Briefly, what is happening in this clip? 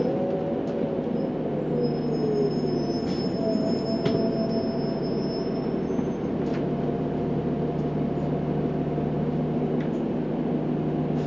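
Diesel transit bus's Cummins ISL9 engine and Allison automatic transmission running under way.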